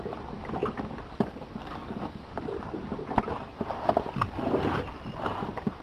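Irregular knocks, bumps and rustling as a heavy fish sling is handled and pulled open against a small aluminium boat, with several sharp knocks through the middle and near the end.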